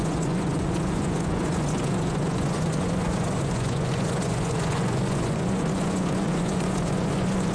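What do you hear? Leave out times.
KTM RC single-cylinder motorcycle engine running at a fairly steady pace while riding over a rough rocky track, under a constant loud rush of noise.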